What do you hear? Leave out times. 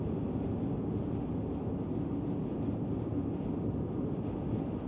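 Steady road noise inside a car's cabin at highway speed, tyres and engine giving an even, low rumble.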